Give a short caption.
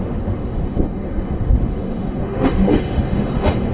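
Express train running at speed, heard from an open coach doorway: wheels clattering over rail joints, with rushing air.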